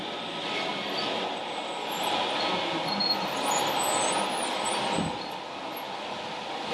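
Steady mechanical running of radio-controlled model construction machines at work, including a model MAN skip-loader truck's hydraulic arms lowering its skip container.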